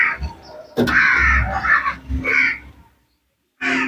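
Crows cawing, several harsh calls one after another, with a brief cut to silence about three seconds in.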